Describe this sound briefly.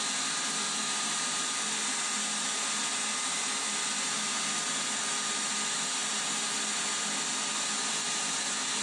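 Electric air pump running steadily, blowing air into an inflatable: an even rush of air with a faint high whine from the motor.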